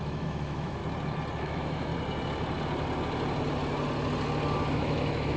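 A John Deere utility tractor's diesel engine running steadily with an even low hum as the tractor drives, slowly growing a little louder.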